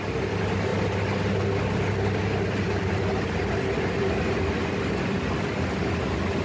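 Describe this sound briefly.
A steady mechanical hum: a low drone with a fainter, higher steady tone above it, like a running fan or air-conditioning unit.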